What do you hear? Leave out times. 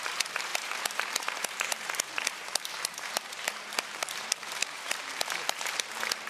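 Audience applauding steadily, with single claps close by standing out sharply over the crowd's clapping.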